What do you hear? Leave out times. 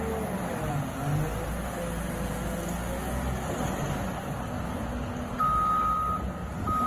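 Caterpillar 950M wheel loader's diesel engine running and revving while it lifts and dumps a bucket of snow into a dump truck.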